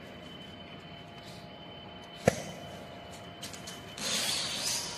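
Bench-top automated test machine running with a faint steady hum, giving one sharp clack about two and a half seconds in. Near the end comes a hiss lasting just under a second.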